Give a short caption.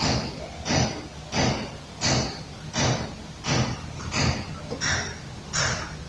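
A baby's noisy breathing.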